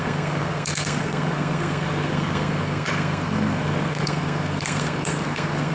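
Plastic LEGO bricks clicking and tapping as they are handled and pulled apart: about eight scattered sharp clicks, a quick pair of them a little over half a second in. A faint steady low hum runs underneath.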